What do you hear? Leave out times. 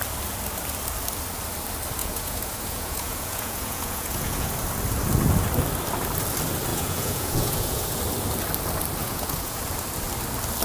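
Hail and rain pelting down in a steady hiss that gradually eases, with a couple of short low rumbles.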